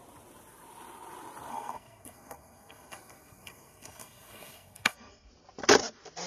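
Skateboard wheels rolling on concrete with a few small clicks, then a sharp clack about five seconds in and a louder clatter about a second later as the board strikes the lip of a concrete bank, followed by a couple of smaller knocks.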